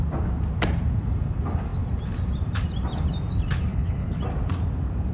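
Sharp clicks of Tomb guards' metal-tapped shoe heels striking the stone plaza as two soldiers march off, roughly one step a second, over a steady low rumble of wind on the microphone.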